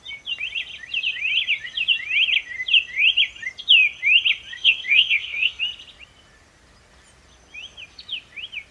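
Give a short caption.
Black-faced tanager (Schistochlamys melanopis) singing.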